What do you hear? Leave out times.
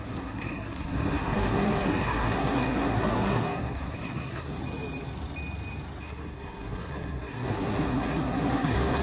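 Barford 10-tonne swivel dumper's diesel engine running.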